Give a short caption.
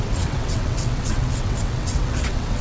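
Stiff paintbrush dry brushing a textured brick-wall diorama piece.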